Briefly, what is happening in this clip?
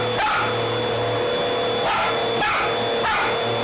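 A small dog barking and yipping over and over at a vacuum cleaner hose, with the vacuum's motor running under it as a loud steady hum.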